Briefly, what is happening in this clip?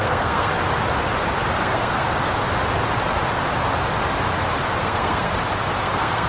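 Outdoor ambience: a steady low rush with faint, scattered high chirps throughout.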